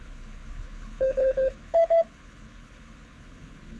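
Key beeps from a Yaesu FT-2980 2-metre transceiver as its buttons are pressed to step the frequency up from 144 MHz. There are three short beeps about a second in, two higher-pitched beeps a moment later, and one more near the end.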